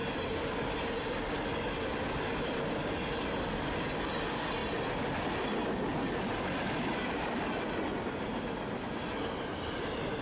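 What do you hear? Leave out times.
Empty CSX coal hopper cars rolling past at close range: a steady loud clatter of steel wheels on the rails, with thin wheel-squeal tones running through it.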